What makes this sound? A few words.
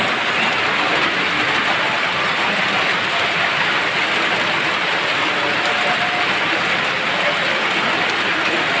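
rain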